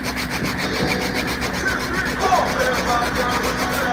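Acrylic nails being filed with quick, even scraping strokes, about seven a second, that stop abruptly near the end.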